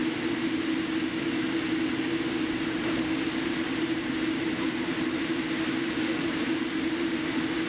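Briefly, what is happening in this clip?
Steady cabin noise inside a Boeing 787 Dreamliner taxiing on the ground: its engines turning at low taxi power under a broad rush of air, with a steady low drone.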